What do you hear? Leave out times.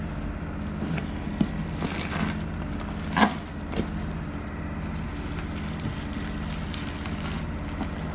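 Bubble wrap and cardboard packaging being handled and pulled open, crinkling and crackling in scattered bursts.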